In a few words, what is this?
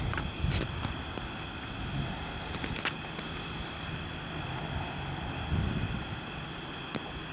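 cricket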